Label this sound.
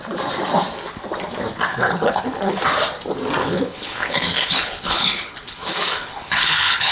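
dog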